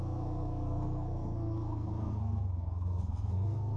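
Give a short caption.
Polaris RZR side-by-side's engine, heard from the cab, pulling along a muddy trail, its note rising and falling with the throttle.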